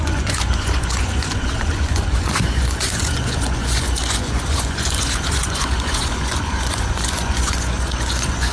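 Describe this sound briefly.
Goat kids browsing and stepping about on dry straw and fallen leaves: irregular light crackling, rustling and crunching, with many small clicks throughout over a low steady hum.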